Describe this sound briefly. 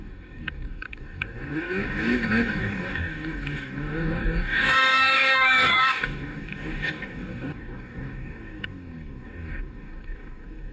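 Snowmobile engines revving up and down, mostly at a distance.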